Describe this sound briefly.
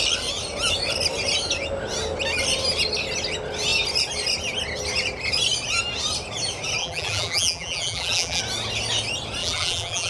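Many birds chirping and squawking at once in a dense, continuous chorus of short, high calls.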